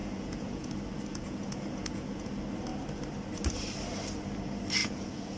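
Ballpoint pen on paper: faint scratching and light ticks as a word and a line are written, with a brief louder scrape about four and a half seconds in. A low steady hum runs underneath.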